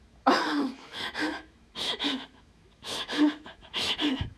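A person's voice in a run of loud, breathy gasps, about two a second, starting about half a second in.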